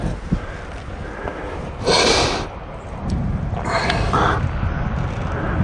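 A rock climber's breathing: a short, sharp breath about two seconds in and a weaker one around four seconds, over a low rumble.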